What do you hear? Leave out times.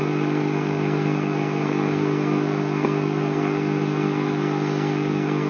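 Steady electrical hum of an aquarium pump.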